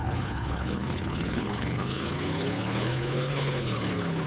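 Car engine revving hard during a burnout, its pitch climbing for about three seconds then dropping sharply and starting to climb again near the end, over the hiss of a rear tyre spinning against the pavement.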